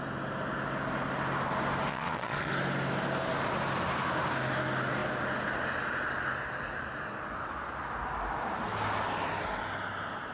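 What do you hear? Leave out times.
Road traffic.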